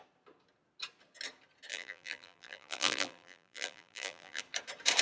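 Screwdriver backing screws out of a toaster oven's sheet-metal casing: a run of short, irregular scraping clicks, loudest about two and a half seconds in and near the end.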